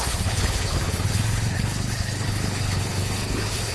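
Motorcycle engine running, a low hum that swells about a second in and eases off toward the end.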